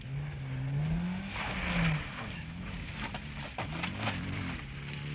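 Mini Cooper rally car's small four-cylinder engine revving, its pitch rising and falling several times as it is driven hard over a rough dirt track, with scattered clicks and rattles.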